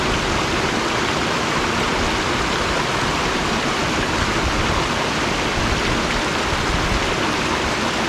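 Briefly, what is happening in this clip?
Small mountain stream running over rocks and through a little cascade: a steady rush of water.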